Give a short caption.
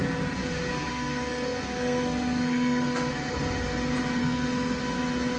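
Camut Maxi 825 surface grinder running: a steady machine hum from the wheel head and table drive as the table travels back and forth under the grinding wheel.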